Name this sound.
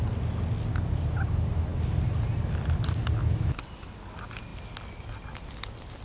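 chipmunk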